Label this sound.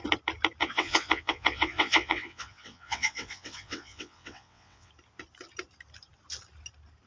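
plastic bottle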